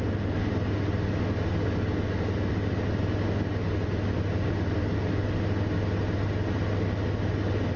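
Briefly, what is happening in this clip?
Tecnam P92 Echo Super's Rotax 912 flat-four engine and propeller running steadily in flight, heard inside the cockpit: a loud, even drone with a strong low hum and a few steady higher tones.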